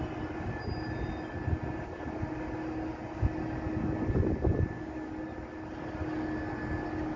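Steady drone of heavy construction machinery with a constant hum of two steady tones, swelling briefly about four and a half seconds in.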